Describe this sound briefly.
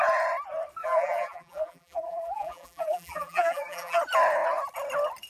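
Pack of beagles baying and yelping together in overlapping cries, the cry of hounds running a rabbit.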